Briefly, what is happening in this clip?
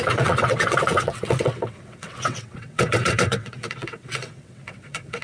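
Workshop handling noises: scattered clicks, knocks and scrapes of metal as Suzuki DR-Z400 front fork legs are slid up through the aluminium triple clamps and the clamp bolts are worked with a hand tool.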